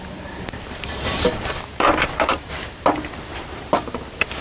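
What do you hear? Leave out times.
A handful of short knocks as a long galvanized steel pipe is rested against an aluminium stepladder and the ladder is climbed.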